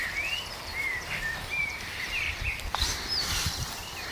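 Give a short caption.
Small birds chirping and singing repeatedly in the background over a low outdoor rumble.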